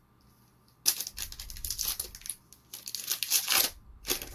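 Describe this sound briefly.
Foil booster pack wrapper being torn open and crinkled, in two spells of rustling and tearing.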